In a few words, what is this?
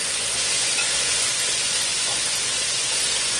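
sizzling meat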